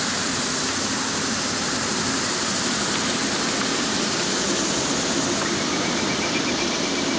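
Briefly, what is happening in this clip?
Steady wash of water along a kayak's hull as the boat moves through the lake, an even noise with no beat or rhythm.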